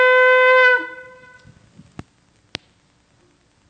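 A shofar's long held blast ends about half a second in with a brief downward slide, its echo dying away in the room. Two small clicks follow about half a second apart.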